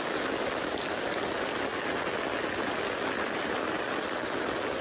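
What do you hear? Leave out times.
Steady rain falling: an even hiss with scattered drop ticks.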